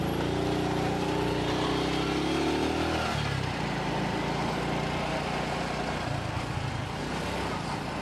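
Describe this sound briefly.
Motorcycle engine running steadily at low road speed, heard from the rider's seat, with a thin whine that shifts slowly in pitch.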